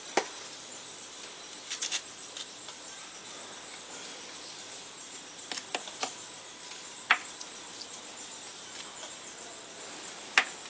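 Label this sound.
hand trowel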